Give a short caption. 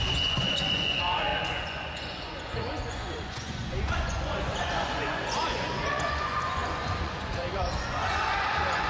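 Indoor volleyball play on a hardwood court: sneakers squeak sharply on the floor several times, and the ball thuds as it is hit and bounced, under players' voices calling out in an echoing sports hall.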